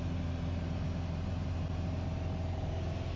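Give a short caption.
Piper Warrior's four-cylinder Lycoming O-320 engine and propeller running steadily in flight, an even drone with a strong low hum.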